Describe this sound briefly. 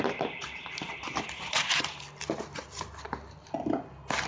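A taped cardboard box being cut open and unpacked: packing tape slit and torn, flaps and cardboard handled in a run of scattered clicks and scrapes.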